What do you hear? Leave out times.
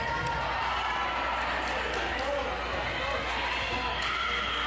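Volleyballs being struck and bouncing on the floor of a large gym, several sharp hits scattered through, over constant chatter and calls from players and spectators across the hall.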